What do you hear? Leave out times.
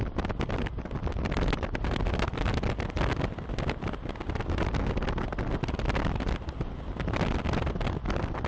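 Skateboard wheels rolling fast downhill on asphalt: a loud rumble with frequent clicks and knocks, under heavy wind buffeting on the microphone.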